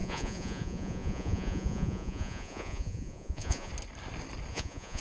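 Mountain bike descending a loose downhill trail at speed: wind rushing over the action-camera microphone with the rumble and rattle of a Conway WME's tyres and frame over the ground, and a few sharp clacks a little past halfway.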